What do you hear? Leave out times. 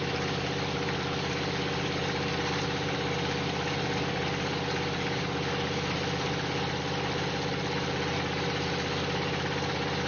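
A street-legal monster truck's engine running at a steady speed, heard from inside the cab while cruising down the road.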